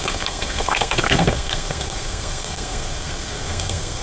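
Computer keyboard keystrokes: a few faint, scattered key taps, bunched in the first second and a half and sparse after that, as characters are deleted from a line of code.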